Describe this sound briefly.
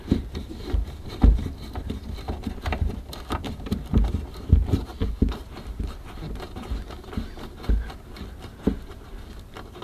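Irregular clicks, knocks and low thumps of handwork as a screw is fitted into the aluminium curtain rail and driven in.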